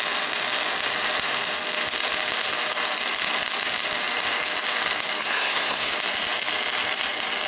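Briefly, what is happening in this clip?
Stick welding (shielded metal arc) arc sizzling steadily as a flux-coated electrode burns along a weld bead, a continuous high hiss with no breaks.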